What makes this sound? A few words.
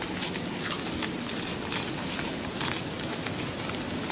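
animal chewing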